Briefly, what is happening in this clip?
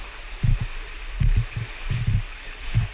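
Steady rushing of a cave stream, with irregular low thumps and knocks close to the microphone.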